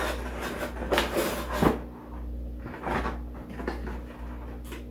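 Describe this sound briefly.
Cardboard box being handled: scraping and rustling as the boxed telephone is slid back in and the flaps worked closed.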